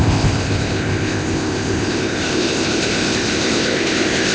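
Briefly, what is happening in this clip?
Swollen, fast-flowing floodwater of a river rushing steadily: a continuous rumbling noise with no distinct events.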